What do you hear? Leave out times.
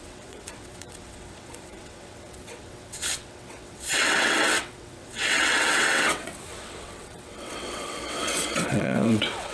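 Soldering with a jeweler's mouth blowpipe over an alcohol lamp.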